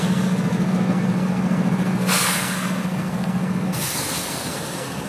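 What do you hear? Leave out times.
CSX freight diesel locomotives running.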